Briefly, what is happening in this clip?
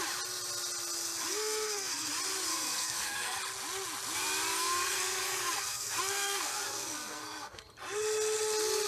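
Huina 580 RC excavator's electric motors whining as the boom and bucket move, the pitch stepping up and down with each movement, over a steady high gear hiss.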